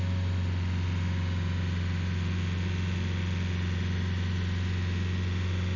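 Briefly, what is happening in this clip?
Rayco RG50 stump grinder's engine running with a deep, steady, unchanging drone while its cutter wheel grinds out surface roots.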